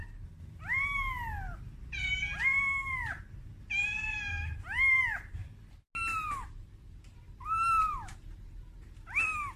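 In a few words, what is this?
kitten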